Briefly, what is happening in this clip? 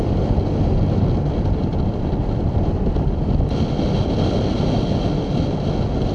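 Steady loud rumble of wind on the microphone of a camera riding on a moving road bike.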